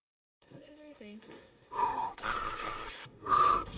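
Whistling made by blowing on spoonfuls of hot soup to cool them. A few faint low notes come first, then three loud breathy whistled notes about half a second to a second apart, each one a single held pitch with a rush of breath.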